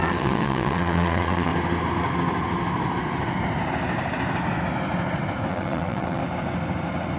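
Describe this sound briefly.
Tracked rice combine harvester running, its engine and machinery droning steadily and fading gradually as it moves away across the field.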